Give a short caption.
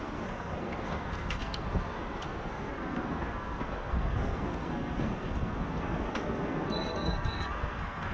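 Wind buffeting the microphone of a camera on a moving bicycle.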